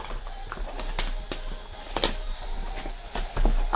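Plastic shrink-wrap on a sealed Panini Prizm football hobby box crinkling and crackling as fingers rub and press on it, in an irregular string of sharp crackles.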